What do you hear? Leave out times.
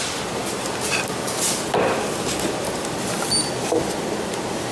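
Cordless drill spinning up and boring a knob hole through a wooden drilling jig into a painted wooden cabinet door.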